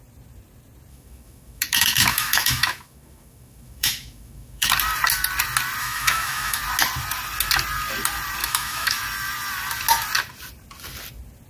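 Hirschmann power antenna motor running on the bench, a whirring with rapid ticking for about five seconds as it winds the plastic mast back into its housing, then stopping. About one and a half seconds in there is a second of rapid clicking.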